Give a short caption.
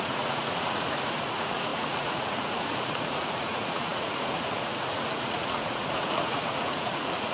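Heavy rain falling steadily: an even, unbroken hiss.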